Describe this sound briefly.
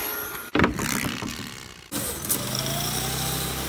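Vehicle sounds cut together.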